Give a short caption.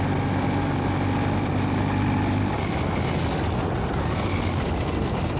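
Ural sidecar motorcycle's flat-twin engine running under way.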